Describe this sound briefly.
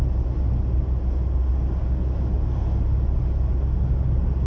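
Road and engine noise inside a moving car's cabin: a steady deep rumble.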